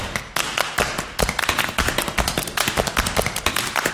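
A fast, uneven run of sharp clicks and taps, several a second.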